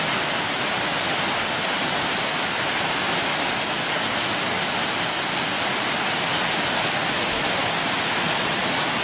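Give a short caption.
Large waterfall, water falling and rushing steadily as a constant, unbroken noise.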